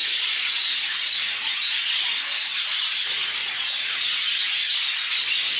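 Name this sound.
budgerigar flock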